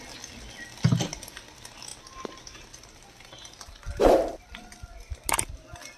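Brief knocks and taps over a low background as a wooden stick prods egg batter cooking in an unniyappam pan. The loudest knock comes about three and a half seconds in, with a couple of sharp clicks near the end.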